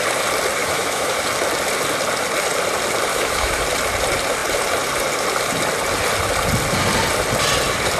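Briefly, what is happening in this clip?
Steady rush of flowing water.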